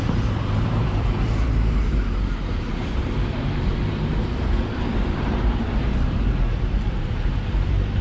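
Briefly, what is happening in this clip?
Busy city street traffic.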